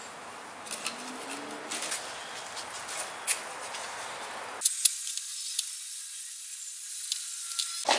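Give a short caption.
Green sand being rammed into a wooden moulding flask with a wooden block.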